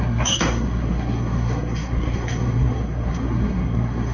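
Hitachi CQ311 rapid-transit rail car heard from inside, running slowly along a station platform as it brakes to a stop, a steady low noise. Two short squeals come near the start, and a single thump comes about three seconds in.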